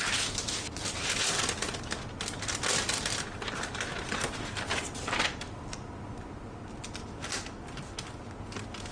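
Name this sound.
wrapping paper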